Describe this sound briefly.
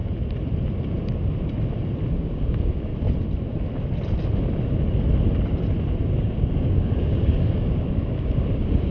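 Wind rushing over the camera microphone as a bicycle goes fast along a dirt trail.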